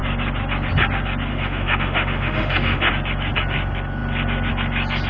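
Sandpaper rubbed quickly back and forth by hand over the friction lining of a scooter's rear drum-brake shoe, in a steady run of short, even, scratchy strokes. The lining is being sanded level to take off the glazed rub marks.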